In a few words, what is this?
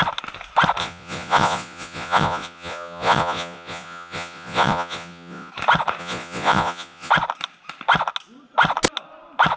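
airsoft gun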